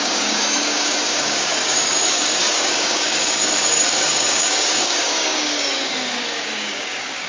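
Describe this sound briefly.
Benchtop table saw running with a high motor whine while ripping a wooden board lengthwise.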